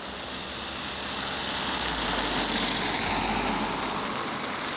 Sound effects > Vehicles
tampere car16
automobile, car, vehicle